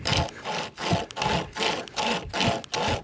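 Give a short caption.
Nordic Pocket Saw, a hand-pulled pocket chainsaw chain, cutting through a log of very hard wood.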